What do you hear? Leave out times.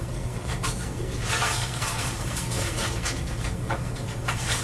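Trading cards in clear plastic sleeves handled by black-gloved hands: irregular short crinkles, slides and scrapes of plastic and card, over a steady low hum.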